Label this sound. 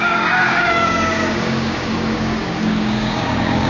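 rooster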